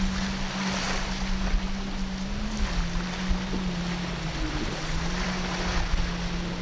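Twin Mercury 450R supercharged V8 outboards on an MTI 34X RP catamaran running at speed, a steady engine drone that dips briefly in pitch twice. Surf and gusting wind on the microphone run underneath.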